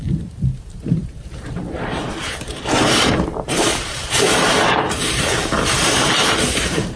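A soapy sponge squeezed and squished by hand in a sink of thick lather: soft wet squelches, then three louder frothy, crackling squeezes starting about two seconds in.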